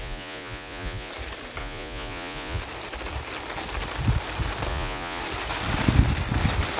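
Rain falling steadily, with wind gusting on the microphone in low rumbles now and then, strongest about five and a half to six and a half seconds in.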